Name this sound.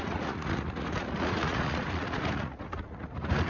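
wind noise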